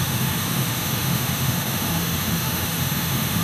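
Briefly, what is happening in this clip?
Hot air rework station blowing a steady hiss over a replacement Intel JHL6340 Thunderbolt controller chip as it is reflowed onto the laptop motherboard.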